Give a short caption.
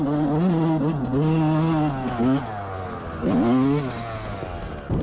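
Yamaha dirt bike engine revving up and down in repeated throttle blips while riding a rough dirt trail.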